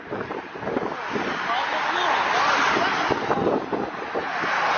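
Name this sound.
voices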